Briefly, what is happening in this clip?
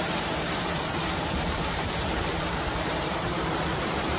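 Gravel pouring and sliding out of a raised Schwarzmüller tipper semi-trailer onto a pile: a steady, rain-like rushing hiss, with a low steady hum underneath.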